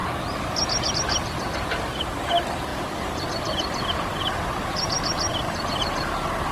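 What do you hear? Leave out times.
Small birds chirping.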